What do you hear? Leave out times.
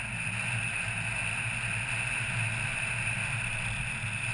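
A car cruising at steady speed.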